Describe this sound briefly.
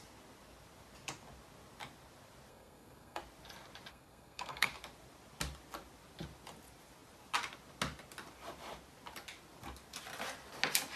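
Plastic Lego bricks clicking and tapping irregularly as pieces are handled and pressed together.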